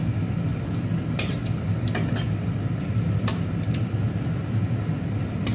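Sounds of a meal at the table: about half a dozen short, sharp clicks and clinks of bowls and eating, scattered over a steady low hum.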